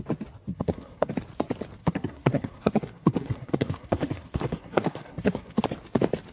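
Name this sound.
horse hooves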